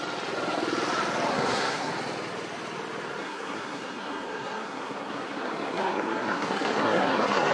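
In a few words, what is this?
engine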